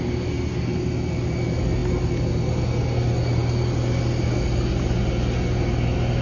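Engines running on an airport apron: a steady low rumble with faint, steady high-pitched whining tones above it, rising slightly in level about one and a half seconds in.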